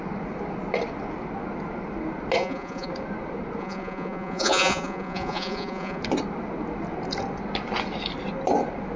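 A metal spoon tapping and knocking against a stainless-steel mixer jar as mango chunks are dropped in: about five short, separate knocks spread out, the loudest about four and a half seconds in.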